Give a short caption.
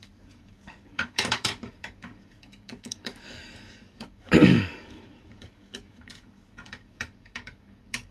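Plastic clicks, snaps and rattles of an AC remote control's case being taken apart by hand, its shell prised open and the circuit board worked loose.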